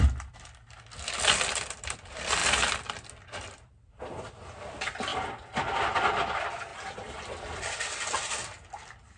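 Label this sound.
clay pebbles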